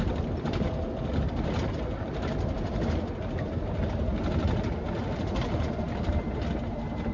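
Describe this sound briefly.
Lorry engine and road noise inside a moving truck's cab: a steady low rumble with frequent light clicks and rattles.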